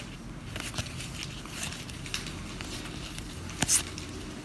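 Topps baseball cards sliding against each other as they are moved one at a time off the front of a stack: a handful of faint soft swishes, with a louder swish near the end.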